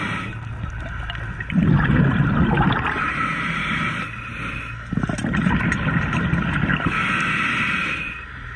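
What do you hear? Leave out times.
A scuba diver breathing underwater through a regulator. Hissing inhalations alternate with gurgling bursts of exhaled bubbles, about six breaths in all.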